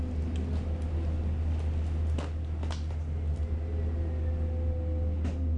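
Electric bus riding, heard from inside the cabin: a steady low rumble with a constant hum and a few sharp knocks, and the drive whine falling in pitch over the last couple of seconds as the bus slows.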